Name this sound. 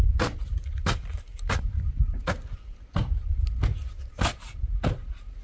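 shovel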